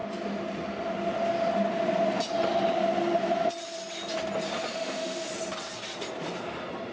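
BLS Re 465 electric locomotive hauling an intermodal freight train past: a steady rumble with a steady whine, loudest as the locomotive goes by. A little past the midpoint it drops as the freight wagons follow, with scattered wheel clicks over the rail joints.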